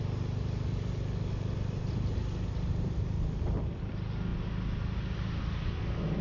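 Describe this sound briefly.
A motorcycle engine running as the bike pulls away and rides along, its pitch shifting with speed, under a steady rush of wind and road noise.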